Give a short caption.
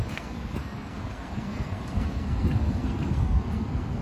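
Wind buffeting the microphone in a gusty, uneven low rumble.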